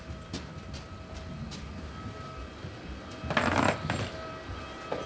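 Rolling carry-on suitcase wheels rumbling along a jet bridge floor, with scattered clicks and two louder clatters, about three seconds in and near the end, over a faint steady hum.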